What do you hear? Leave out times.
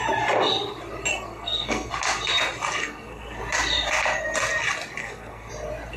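Spoon and glassware clinking and tapping on a kitchen counter as a powder is measured into a glass by the tablespoon. Scattered light taps.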